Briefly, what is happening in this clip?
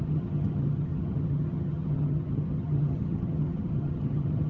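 Steady low rumble of a car driving through a long road tunnel: engine and tyre noise heard from inside the car.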